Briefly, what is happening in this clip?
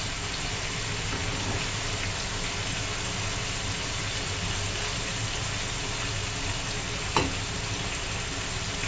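Small flour-battered fish frying in hot oil in a frying pan, a steady sizzle.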